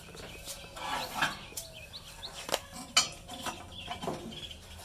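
Metal lid lifter hooking and raising a charcoal-topped cast-iron Dutch oven lid: a few sharp metal clinks, the loudest about three seconds in. Birds chirp faintly in the background.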